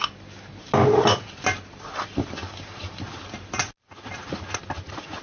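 A stirring utensil knocking and clinking against a stainless steel mixing bowl while dry flour is mixed. The knocks come irregularly, with the loudest clatter about half a second in and fainter ticks later on.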